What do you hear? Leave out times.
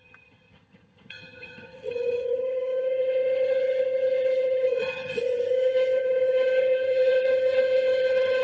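Steam whistle of an 1897 Baldwin steam locomotive blowing three long, steady blasts.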